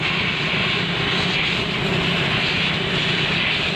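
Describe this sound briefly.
Compressed air hissing steadily from a hose blown over aircon compressor parts, the cylinder block and a needle thrust bearing, with a lower hum that swells and fades several times.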